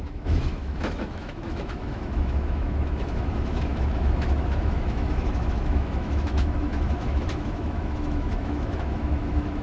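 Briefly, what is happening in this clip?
Motorhome driving, heard from inside the cab: a steady low engine and road rumble with frequent rattles and knocks.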